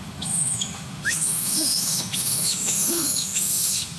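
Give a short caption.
Young long-tailed macaque screaming in distress.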